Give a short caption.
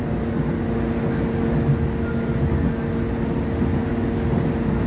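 Hong Kong Light Rail Phase III light rail vehicle running, heard from inside the car: a steady electric hum of the traction equipment over the rumble of wheels on track.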